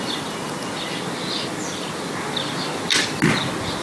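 Handmade wooden longbow loosed: a sharp snap of the bowstring about three seconds in, then the field-point arrow striking the target about a third of a second later, the louder and heavier of the two hits.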